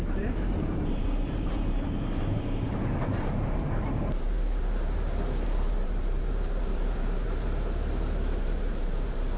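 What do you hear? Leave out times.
An armoured wheeled vehicle's engine running as it drives.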